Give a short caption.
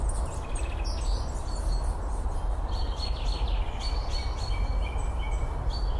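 Outdoor meadow ambience: wild birds give scattered short chirps and calls throughout, over a steady low rumble and hiss.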